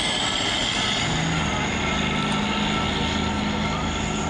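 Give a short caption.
Cummins N14 inline-six diesel in a dump truck pulling a loaded equipment trailer, running under load as it drives past.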